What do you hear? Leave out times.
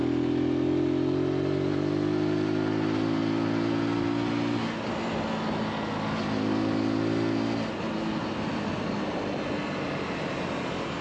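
Zontes G155's single-cylinder four-stroke engine under way at high revs.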